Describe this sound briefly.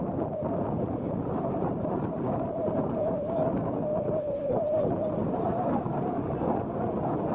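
Wind buffeting and road noise from a moving vehicle, with a steady, slightly wavering engine drone.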